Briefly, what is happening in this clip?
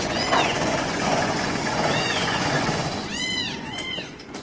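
Newborn kittens, about three days old with eyes not yet open, mewing over and over.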